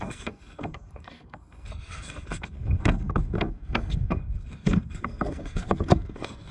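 Irregular knocks, clunks and scraping of hard plastic as the Minn Kota trolling motor pod is handled and seated in the kayak hull's mount, getting louder about two and a half seconds in.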